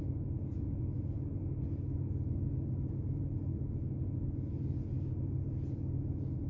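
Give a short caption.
Vehicle engine idling steadily, heard as a constant low hum from inside the cab.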